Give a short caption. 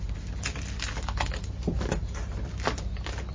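Plastic moisture-barrier sheet being peeled off the inner door skin, crackling and crinkling in irregular bursts as it pulls away from its sticky sealant.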